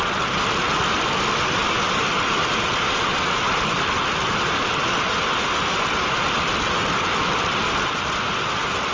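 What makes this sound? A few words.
jet engine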